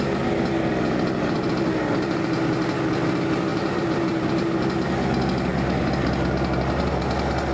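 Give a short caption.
Small go-kart engine running steadily while parked.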